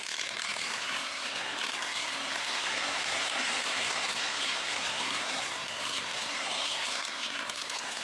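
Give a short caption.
Model freight train rolling past on curved track: a steady rattle of the cars with wheels clicking rapidly over the rail joints.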